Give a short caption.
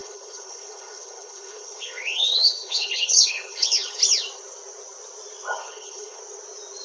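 White-browed wagtail singing: four short bursts of sharp whistled notes, each made of quick rising sweeps and fast downward strokes. A steady high-pitched insect drone runs underneath.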